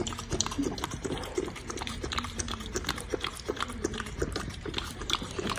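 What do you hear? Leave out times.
French bulldog mother licking and mouthing her newborn puppy: a steady run of wet clicks and smacks.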